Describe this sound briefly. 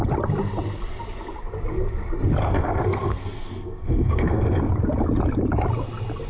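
Scuba regulator breathing underwater.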